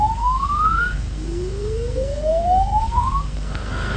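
A Samsung phone's earpiece receiver playing its diagnostic test tone, a faint sweep rising in pitch. One sweep ends about a second in, and a second one climbs from low to high, stopping shortly before the end.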